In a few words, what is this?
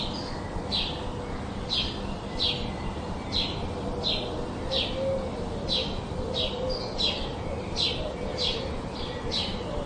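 bird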